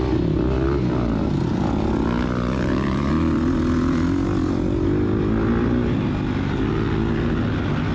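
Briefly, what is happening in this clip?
Gas Gas EX250F's four-stroke single-cylinder dirt bike engine running hard, its revs rising and falling continuously as it is ridden.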